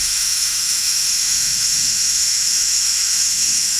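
Handheld fiber laser welder running a weld on steel, its nitrogen shielding gas hissing steadily out of the nozzle.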